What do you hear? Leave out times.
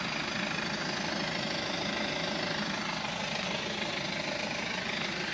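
Steady low hum of a running engine, with a few faint clicks.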